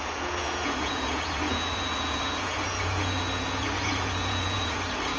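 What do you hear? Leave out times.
FDM 3D printer running a print, its stepper motors giving short whining tones that shift pitch with each move.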